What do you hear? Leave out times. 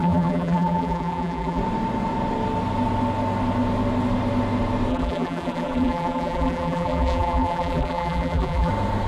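Seat Ibiza 6L 1.9 TDI diesel engine idling steadily through its new silencer-deleted exhaust: a constant low hum with a steady whine over it.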